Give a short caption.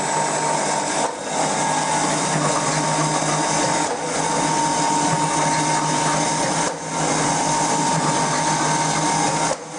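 Automatic welded wire mesh machine running.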